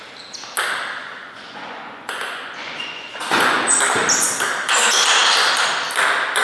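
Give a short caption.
Table tennis rallies: a plastic ball clicking sharply off the paddles and the table in quick runs of hits, with short pauses between points.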